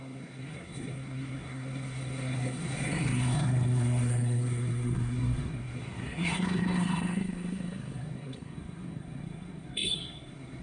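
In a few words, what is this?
road traffic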